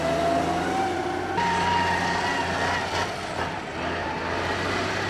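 Race tractor engine running hard with a whine that rises slowly in pitch, then changes abruptly about one and a half seconds in to another engine with a higher, steadier whine.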